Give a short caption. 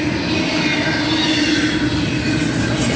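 Double-stack intermodal well cars of a BNSF freight train rolling past at speed: a steady, loud rumble of steel wheels on rail, with faint high-pitched wheel squeal over it.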